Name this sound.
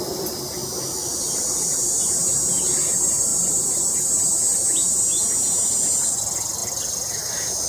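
insects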